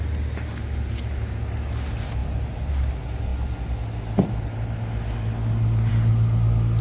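Low engine rumble of an approaching vehicle, growing louder through the second half. A single short knock about four seconds in.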